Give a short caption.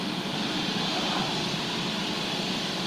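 Steady road and engine noise inside a car driving at city speed, heard from the playback of a recorded drive.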